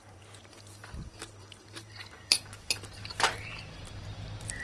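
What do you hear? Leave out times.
A person eating chicken chop suey with rice: chewing, with scattered short clicks and scrapes of a metal fork on a ceramic plate. A low steady hum runs underneath.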